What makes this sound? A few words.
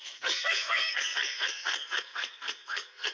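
monkey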